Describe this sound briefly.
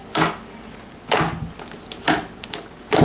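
Clear slime mixed with black eyeshadow and glitter being pressed and kneaded by hand, trapped air popping in quick, irregular sharp clicks and crackles.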